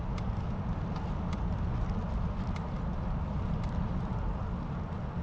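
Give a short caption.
Road and wind noise of a moving car.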